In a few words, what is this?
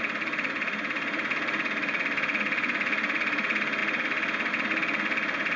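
hiss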